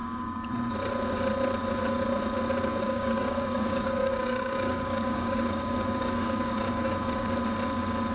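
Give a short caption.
Milling machine running steadily with its spindle turning while an end mill cuts a metal bar held in a vise: a constant motor hum under the cutting noise.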